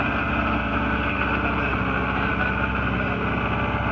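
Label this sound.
skid steer loader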